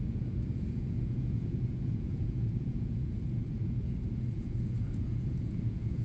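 Steady low rumble of cabin noise inside a Boeing 777-300ER on its approach to land, the engine and airflow noise heard through the fuselage. The 777-300ER is powered by GE90-115B turbofans.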